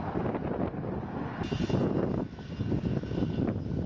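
Jet engines of a Boeing 737 airliner on its landing roll, mixed with heavy wind buffeting on the microphone. About one and a half seconds in, the sound changes abruptly to the steady high whine of a small business jet's engines as it taxis.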